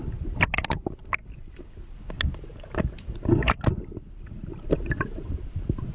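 Muffled water movement picked up through an underwater camera housing: a low, uneven rumble with many irregular clicks and knocks.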